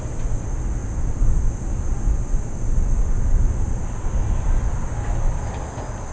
Soundscapes > Urban
AMBSea-Summer Grassland Boardwalk Park, crickets, distant traffic, 5AM QCF Gulf Shores Alabama Zoom H3VR
Sawgrass estuary leading into Lake Shelby, Gulf Shores, Alabama, 5AM. Boardwalk above the water, crickets, frogs, distant early morning traffic.
swamp, traffic, crickets, field-recording, morning, sawgrass, estuary